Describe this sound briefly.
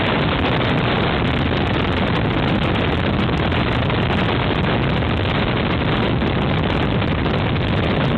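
Helicopter cabin noise from inside the aircraft in flight: the engine and rotor running loud and steady without a break.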